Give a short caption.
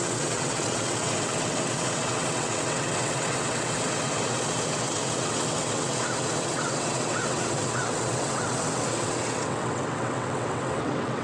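Cloth rubbing polishing paste onto a black walnut bowl spinning on a wood lathe.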